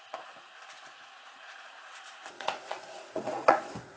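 Cardboard gift box being opened by hand: the lid is pulled off the base and both halves are set down on a wooden table, giving soft handling sounds and a few light taps, the loudest about three and a half seconds in.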